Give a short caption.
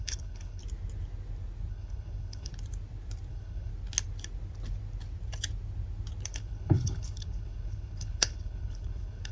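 Small hard-plastic toy parts clicking and tapping as fingers handle them and snap white sign pieces into a green plastic stand. Scattered light clicks.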